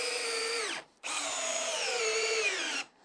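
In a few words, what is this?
cordless drill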